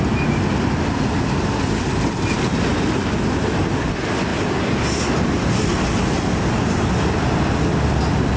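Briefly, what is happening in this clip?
Heavy diesel trucks passing one after another in steady traffic: engines running under load with tyre and road noise.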